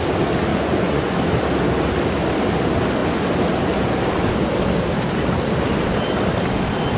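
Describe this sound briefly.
Mountain stream rushing over rocks and small cascades.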